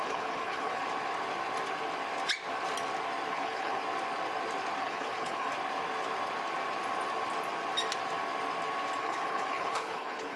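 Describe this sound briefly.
Metal lathe running with a steady whine while a drill bit just under 6 mm bores into a small part spinning in the chuck.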